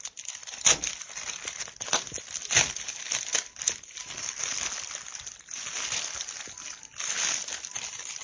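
Plastic courier mailer bag crinkling and rustling as it is handled and pulled open by hand, with sharp, irregular crackles.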